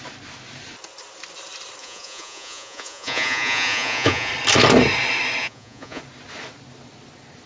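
Cordless steam iron on cotton boxer shorts: a steady hiss, about two and a half seconds long, that cuts off suddenly, with a louder short knock and rustle near its end. Before it, only faint handling of cloth on the ironing board.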